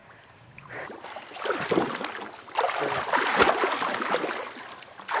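Pond water splashing and sloshing as people wade through it dragging a fishing net, starting about half a second in and going on irregularly.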